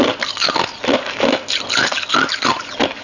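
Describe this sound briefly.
Freezer frost ice being bitten and chewed close to the microphone.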